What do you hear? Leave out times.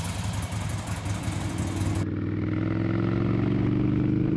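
Motorcycle engine running as the bike rides off.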